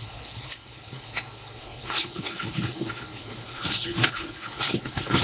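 Scattered light clicks and knocks from hands handling a refrigerator's evaporator coil and its wiring, over a steady high hiss.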